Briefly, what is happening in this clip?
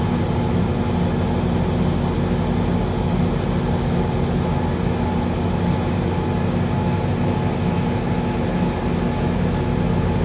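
Steady low drone of a towboat's diesel engines running, unchanged throughout.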